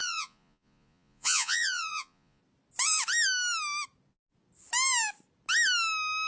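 Pug puppy howling: five short, high-pitched howls, each rising and then falling away. The last one is held longer at a steady pitch.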